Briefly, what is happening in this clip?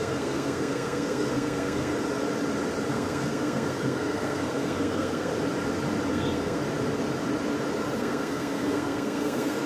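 Electric glass kettle heating water toward the boil: a steady noise with a faint high tone running through it.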